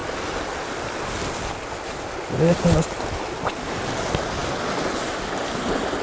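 Steady rush of river water flowing over rapids. A brief voice sound about two and a half seconds in, and a couple of faint ticks a little later.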